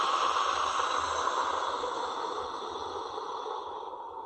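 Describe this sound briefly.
Fired-clay wind whistle blown in a long breathy whoosh like wind.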